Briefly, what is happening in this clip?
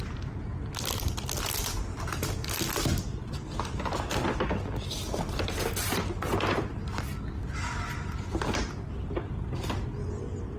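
Kraft paper shopping bag crinkling and paper rustling as stationery is lifted out and handled.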